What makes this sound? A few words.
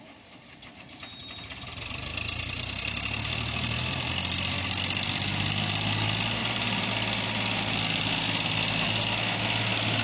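tractor engine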